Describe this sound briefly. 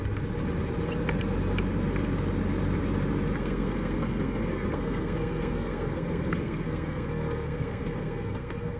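Safari vehicle's engine running as it drives slowly over rough ground, a steady low hum with frequent small clicks and rattles.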